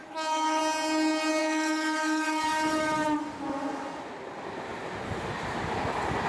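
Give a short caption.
An Indian Railways express train sounds its horn in a long multi-tone honk.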